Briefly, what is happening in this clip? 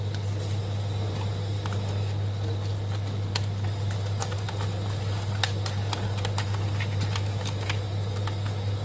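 Steady low hum, with scattered small clicks and taps of handling.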